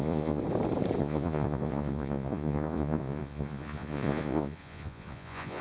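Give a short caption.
Wind rushing over the microphone of a camera carried by a skier moving downhill.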